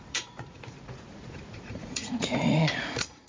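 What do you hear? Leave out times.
Hand tool working screws out of a stainless steel ice shaver housing: irregular metallic clicks, ticks and light scrapes of the tool and screws against the metal, with a couple of brief rubbing sounds.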